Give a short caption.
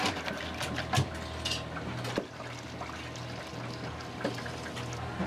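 Brown broth poured from a plastic jug into an aluminium stockpot, splashing and bubbling into the liquid already there. Scattered sharp clicks and clatter of utensils against the pot sound over a steady low hum.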